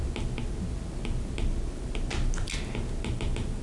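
A stylus writing on a tablet screen: a run of faint, irregular clicks and taps as the letters are written.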